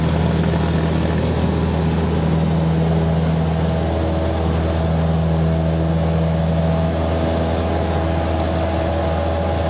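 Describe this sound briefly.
Cessna 172's piston engine and propeller running at full takeoff power, heard from inside the cabin: a loud, steady drone through the takeoff roll and initial climb.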